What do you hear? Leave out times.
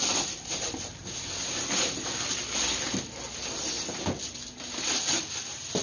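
A cardboard box of tools being unpacked by hand: irregular rustling and scraping of packaging, with light clicks and knocks.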